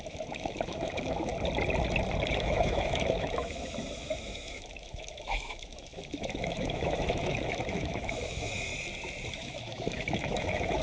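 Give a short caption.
Scuba diver breathing underwater through a regulator.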